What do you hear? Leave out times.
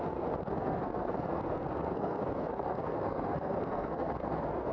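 Steady wind rush buffeting a helmet-mounted microphone at constant cruising speed, over the even low drone of a 2007 Triumph America's 865 cc parallel-twin engine.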